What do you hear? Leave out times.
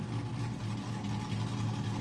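Cammed 6.0-litre LS V8 running through a muffler-delete exhaust.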